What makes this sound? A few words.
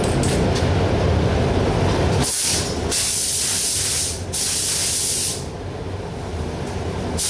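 spray gun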